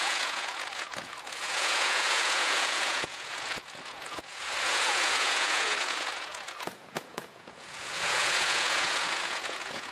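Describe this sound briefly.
Fireworks display.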